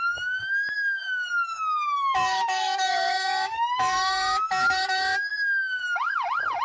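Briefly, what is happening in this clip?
Fire engine siren run through its tones on a MAN TGM rescue-firefighting truck.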